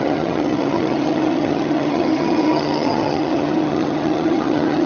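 Boeing 757-330 jet airliner cabin noise: the engines and airflow give a constant hum with a strong low drone, heard from a window seat near the engine during the descent to landing.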